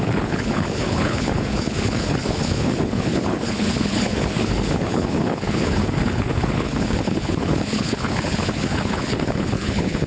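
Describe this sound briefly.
Multirotor's motors and propellers running steadily with a hum, the rotor wash rushing over the camera's microphone.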